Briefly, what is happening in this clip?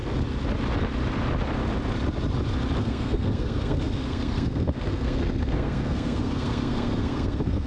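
KTM 690 Enduro R's single-cylinder four-stroke engine running steadily while riding.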